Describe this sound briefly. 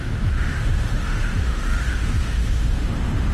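City traffic on a wet street.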